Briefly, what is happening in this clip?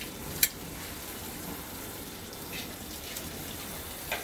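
A metal spoon clinks and scrapes against a ceramic bowl while stirring flour and water into a paste, with scattered clicks throughout.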